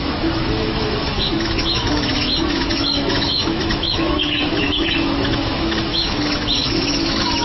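Small birds giving short high chirps, in clusters of several, over the low, repeated cooing of a dove.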